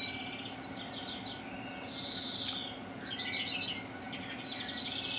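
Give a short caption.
Many small birds chirping and singing throughout, over a steady low hum. A few sharp clicks stand out.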